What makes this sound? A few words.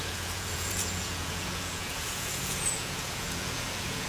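engine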